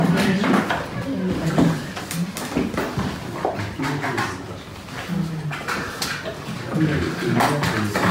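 Low, indistinct voices of people talking in the background, with no single clear speaker.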